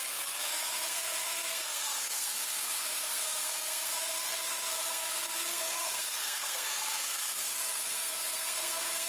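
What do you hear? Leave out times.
CNC plasma torch cutting square steel tube, a loud steady hiss that starts abruptly with the arc. Over it, the whine of the machine's drive motors rises and falls in pitch as the tube turns and the torch moves.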